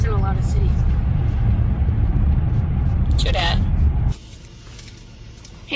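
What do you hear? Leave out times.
Loud, steady low rumble of road noise inside a moving car's cabin, with two brief snatches of a voice.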